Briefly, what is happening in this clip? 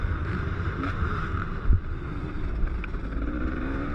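Two-stroke KTM 250 SX motocross engine racing, its pitch rising and falling again and again as it is revved hard, shifted and backed off.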